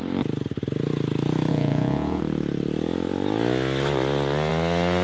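KTM Duke stunt motorcycle's engine revving as the bike accelerates in a wheelie, its pitch climbing steadily for several seconds, dipping briefly near the end, then holding high.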